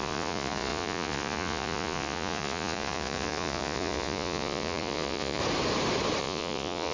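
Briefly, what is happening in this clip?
Water pouring over a low river spillway: a steady, unbroken rush of falling and churning water.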